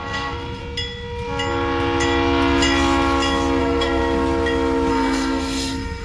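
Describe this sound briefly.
Diesel locomotive air horn sounding a chord of several tones.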